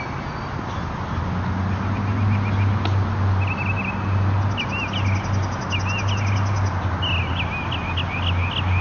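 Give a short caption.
Birds singing repeated high phrases and trills over a steady outdoor hiss.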